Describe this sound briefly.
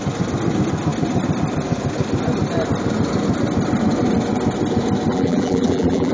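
British Anzani Iron Horse walking tractor's engine running steadily while standing, an even, rapid string of firing beats, running well.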